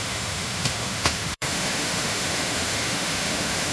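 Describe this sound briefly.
Steady rushing of a waterfall.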